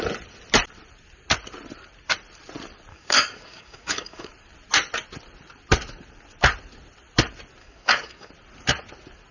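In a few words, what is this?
wood chopping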